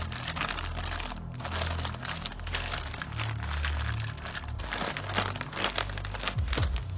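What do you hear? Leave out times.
Clear plastic Ziploc bag crinkling as it is fitted over a plastic funnel and squeezed by hand, forcing air and oil down a boat's shifter cable.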